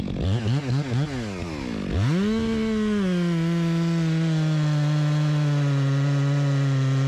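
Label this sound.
chainsaw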